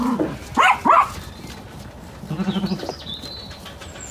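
Zwartbles sheep and lambs bleating, one call near the start and another about two and a half seconds in, with two short, loud calls about half a second in.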